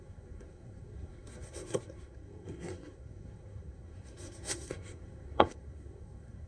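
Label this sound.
knife cutting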